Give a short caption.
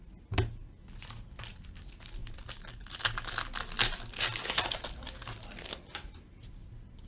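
Hockey card pack wrapper being torn open and crinkled by hand.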